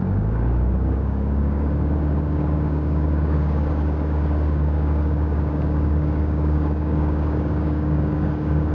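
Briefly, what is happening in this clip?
Piper PA-28 Warrior's four-cylinder Lycoming engine and propeller, heard inside the cabin.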